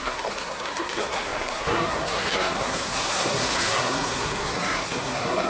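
Cargo ship side-launched into a canal, its hull sliding off the slipway and slamming sideways into the water: a loud rushing splash of spray and surging water that swells about two seconds in, with wind buffeting the microphone.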